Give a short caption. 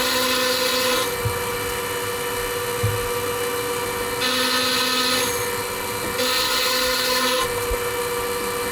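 Metal being cut.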